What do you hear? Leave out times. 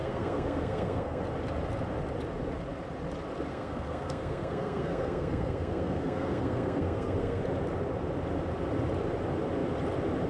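Toyota 4Runner's engine labouring at crawling speed over a rocky trail, with sharp knocks and clunks as the tyres and suspension go over rocks.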